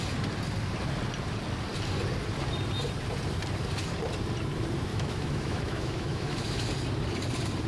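Steady street traffic, mostly motorbikes passing, with a few faint clicks.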